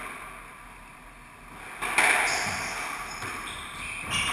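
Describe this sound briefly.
Squash rally: a racket strikes the ball and the ball smacks off the court walls, each hit a sharp knock that rings in the enclosed court.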